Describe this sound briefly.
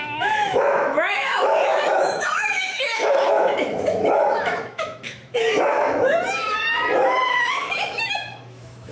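Children's loud wordless cries, wails and yelps, over and over, reacting to an intensely sour candy, with a tap running at times.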